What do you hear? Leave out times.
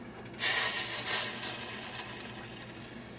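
The last of the water sizzling on the hot glass saucepan as it is moved on the rack of a 500-degree oven.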